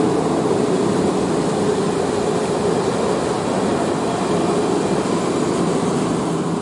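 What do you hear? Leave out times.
Loaded open coal wagons of a long freight train rolling past.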